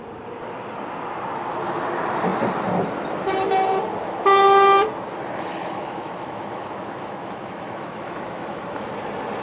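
Convoy of heavy trucks driving past, with engine and tyre noise building as they approach. A truck horn sounds twice: a short toot about three and a half seconds in, then a louder half-second blast a moment later.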